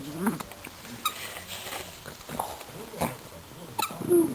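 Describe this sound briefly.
Two pugs growling in short, irregular bursts as they play tug over a plush toy.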